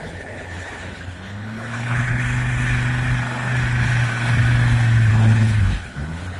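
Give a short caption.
Land Rover Discovery turbo-diesel engines working hard on a steep dirt incline, with tyres scrabbling on loose soil.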